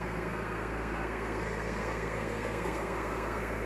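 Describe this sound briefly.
JCB backhoe loader's diesel engine running steadily as the hydraulics work the backhoe arm.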